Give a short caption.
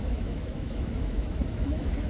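Steady low outdoor rumble, with no distinct event standing out.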